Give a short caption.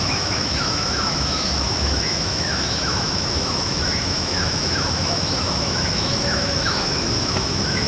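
A steady high-pitched insect drone.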